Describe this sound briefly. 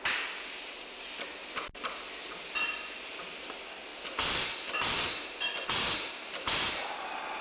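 Pneumatic wire stripping and crimping machine on compressed air.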